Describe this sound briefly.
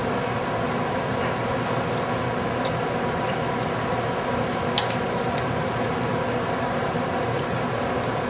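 Steady background hum and hiss with a few sharp plastic-and-metal clicks as a stock CPU heatsink and fan is set onto the processor and clipped to the socket's retention bracket.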